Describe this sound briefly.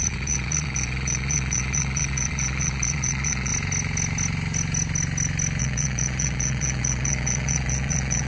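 Insects chirping in a fast, even, high-pitched pulse.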